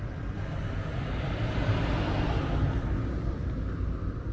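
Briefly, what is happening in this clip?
A vehicle passing by.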